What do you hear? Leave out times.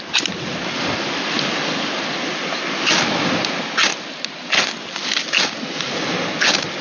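A knife spine scraped down a ferrocerium fire-starter rod again and again to throw sparks into dry grass tinder.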